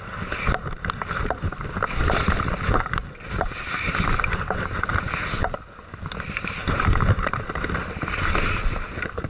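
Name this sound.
skis on snow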